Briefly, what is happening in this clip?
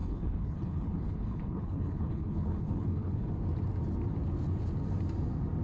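Steady cabin drone of a Boeing 737-800 with its CFM56-7B engines running, a dense low rumble with a faint constant hum above it, heard from inside the passenger cabin.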